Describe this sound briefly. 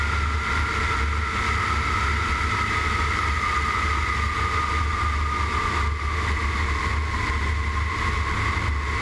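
Grumman Ag Cat biplane's engine and propeller running in flight, heard from a camera on the wing's spray boom, so heavy wind rush and buffeting lie under it. Over the landing approach a whine slowly falls in pitch while a higher tone holds steady.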